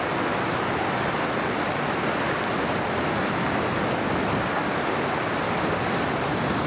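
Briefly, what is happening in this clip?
Steady rushing of water, even and unbroken.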